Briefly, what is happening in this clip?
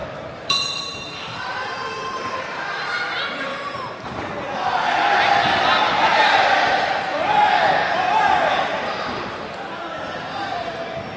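Kickboxing ring in a large echoing hall.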